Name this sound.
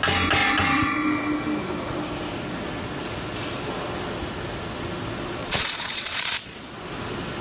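stud welder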